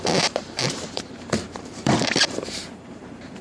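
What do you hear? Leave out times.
Plastic packaging and fittings being handled on a table.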